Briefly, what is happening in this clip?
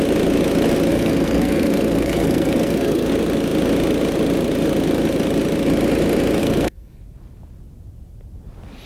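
Power ice auger at work.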